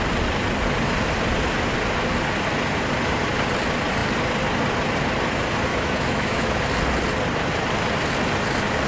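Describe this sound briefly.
Steady hiss and hum of a C-17 transport aircraft running on the flight line.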